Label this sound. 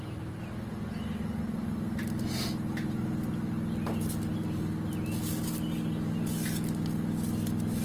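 motor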